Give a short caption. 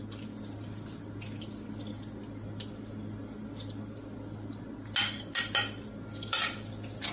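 Metal spoon clinking against a stainless steel pan and a serving bowl while peppers and onions are scraped into the pan.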